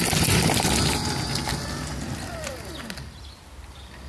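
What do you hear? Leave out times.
Mostly near silence.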